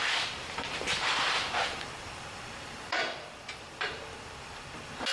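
Welded steel log lift of a home-built log splitter being raised by hand. Metal scrapes and slides for about two seconds, then come two sharp clicks about a second apart. Near the end a loud metal clank rings on as the lift and its lock mechanism settle.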